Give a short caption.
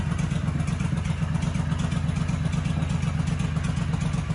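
Honda Shadow 1100 ACE's V-twin engine idling steadily, with a fast, even exhaust pulse.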